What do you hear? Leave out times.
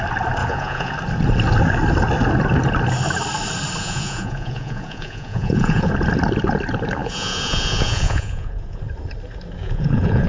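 Scuba diver's regulator breathing, heard underwater.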